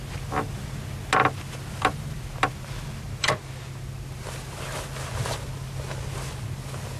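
Sharp clicks and light knocks as a small child pushes open a wooden bedroom door and steps through: about five in the first few seconds, two of them clearly louder, then a faint rustle, over a faint steady low hum.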